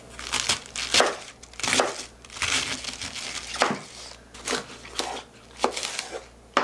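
Chef's knife cutting a head of cabbage into chunks on a wooden cutting board: crisp crunching cuts through the leaves, with the blade knocking on the board, at irregular intervals.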